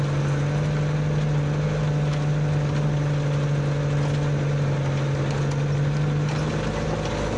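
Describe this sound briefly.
Old truck's engine heard from inside the cab, running steadily under load while driving over rough muddy ground.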